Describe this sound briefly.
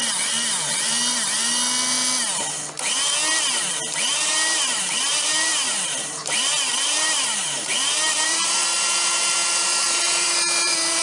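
Electric motor of a mixer grinder running continuously, its pitch wavering up and down again and again.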